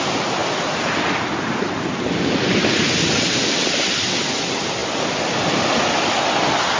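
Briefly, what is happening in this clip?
Sea surf breaking on a pebble beach: waves crash and wash up over the shingle and drain back, several in turn, each swelling and easing away.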